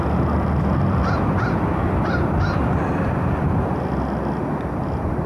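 Airbus A319 jet engines rumbling steadily as the airliner rolls along the runway, with a crow cawing four short times between about one and three seconds in.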